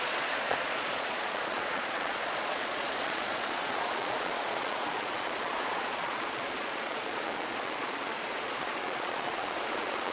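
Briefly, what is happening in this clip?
Steady rush of white water from a mountain waterfall, an even hiss with no let-up, with many faint sharp ticks over it.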